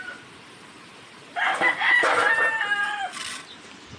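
A rooster crows once, starting about one and a half seconds in and lasting about a second and a half, ending on a falling note.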